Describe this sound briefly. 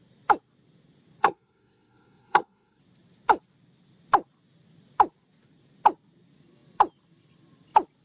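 Watercock calling.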